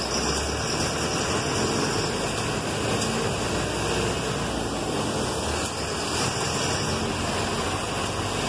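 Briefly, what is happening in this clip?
City bus driving, heard from inside the cabin near the driver: steady engine rumble and road noise.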